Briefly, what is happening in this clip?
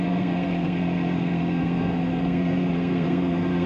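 A 1973 Yamaha RD350's air-cooled two-stroke parallel-twin engine running at a steady road speed under the rider.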